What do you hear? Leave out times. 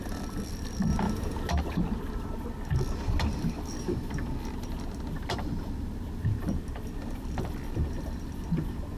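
Small motorboat at sea.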